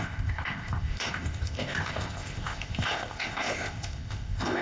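A few sharp clicks and light rattles of a wire-mesh animal transport cage as the vervet monkey inside shifts about, with a couple of short rustles.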